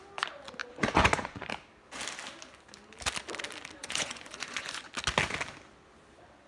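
Clear plastic zip-lock bags crinkling in several short bursts as squishy toys packed in them are handled.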